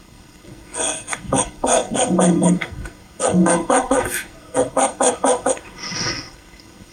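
Pencil sketching on paper: faint scratchy strokes in quick runs of about five a second, pausing between groups, as short contour lines are drawn.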